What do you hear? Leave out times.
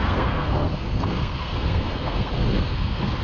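Steady low rumbling noise, with a few faint sharp ticks.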